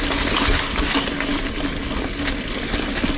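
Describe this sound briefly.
Mountain bike rolling over a dirt and dry-leaf trail: continuous tyre crackle and rustle, with sharp clicks and rattles from the bike as it goes over bumps.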